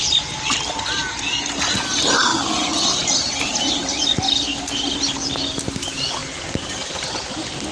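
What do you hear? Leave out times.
A herd of pigs grunting as they wade and root in a muddy pond, with a continual crackle of splashing, sloshing water and mud.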